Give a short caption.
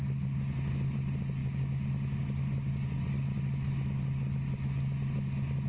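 Helicopter's engine and rotor running steadily in flight, heard from inside the cabin as a loud, unbroken low drone.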